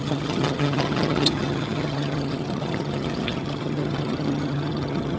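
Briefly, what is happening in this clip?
Small boat's outboard motor running steadily as the boat moves out over the water.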